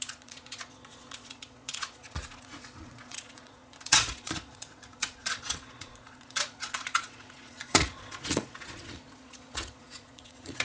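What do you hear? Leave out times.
A Sony CCD-TR71 8mm camcorder being taken apart by hand: irregular clicks, knocks and scrapes of its plastic housing and chassis as parts are pried and slid apart.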